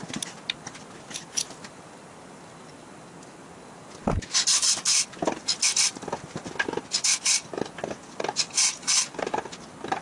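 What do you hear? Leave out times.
Scattered metal clinks and knocks of hand tools on the bare cylinder head of a Jaguar 2.4 L XK6 engine being dismantled.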